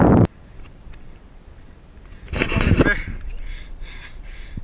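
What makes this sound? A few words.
wind, voices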